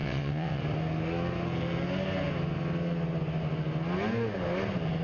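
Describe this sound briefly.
Arctic Cat snowmobile engine running under way through snow, its pitch rising and falling over and over as the throttle is worked.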